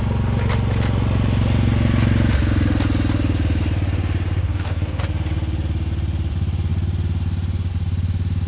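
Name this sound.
engine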